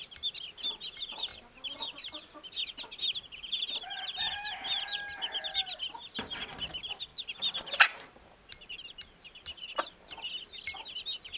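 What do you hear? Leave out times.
Blue Wheaten Ameraucana chicks peeping constantly in high, rapid calls, with a hen giving a few lower clucks.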